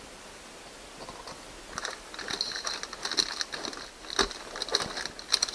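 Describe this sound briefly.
Crinkling and rustling of a bicycle shift-cable packet, with the coiled steel cable clicking and sliding as it is pulled out and handled.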